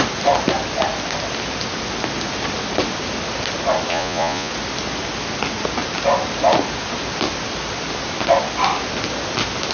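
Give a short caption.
Bengal kitten purring close to the microphone, the purr rising and falling in soft pulses with each breath, with a few sharp clicks and rustles of the kitten moving on a fabric sofa.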